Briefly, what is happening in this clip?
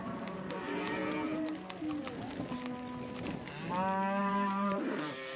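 Several animals calling: long, overlapping calls that rise and fall in pitch.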